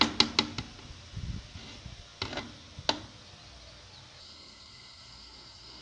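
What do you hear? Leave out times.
Blender jar knocked against the rim of a saucepan to shake out thick cream sauce.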